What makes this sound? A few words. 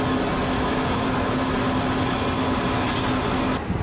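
machinery hum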